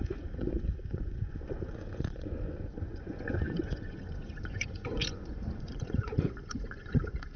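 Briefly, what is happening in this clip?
Water rushing and gurgling against a submerged action camera, with many small bubble clicks and knocks over a low rumble, as a free diver swims up from the reef.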